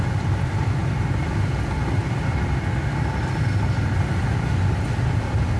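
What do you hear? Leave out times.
Steady low background rumble without breaks.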